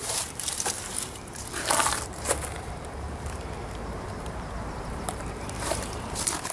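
Footsteps crunching over gritty, loose ground in irregular steps, pausing in the middle under a low steady rumble before the crunching picks up again near the end.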